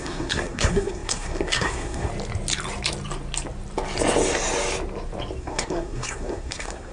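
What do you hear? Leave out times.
Close-miked eating by hand: fingers scraping rice and curry up off a steel plate, and wet chewing and mouth sounds, with many small clicks and smacks.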